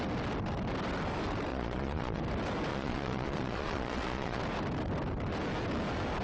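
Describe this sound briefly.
Steady rushing noise of wind buffeting the microphone, with no distinct events.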